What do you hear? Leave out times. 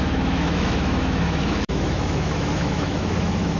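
Motorboat engine running steadily under way, a low throbbing hum over a rush of water and air noise.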